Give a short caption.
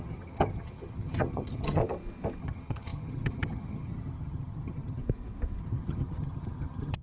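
Wrench working a rusted, seized engine motor-mount bolt: irregular metal clicks and clanks of the tool against the bolt and mount.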